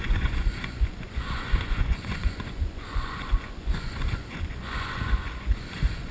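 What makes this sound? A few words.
skis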